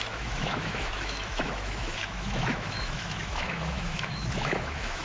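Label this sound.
wading footsteps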